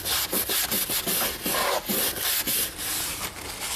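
Colourlock leather cleaning brush scrubbing foamed leather cleaner into a leather dashboard panel: quick, uneven back-and-forth scratchy strokes, a few each second, a little lighter near the end.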